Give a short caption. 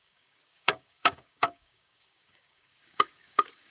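Sharp blows of a tool striking wood, in quick runs of three to seven strikes, each with a short ring.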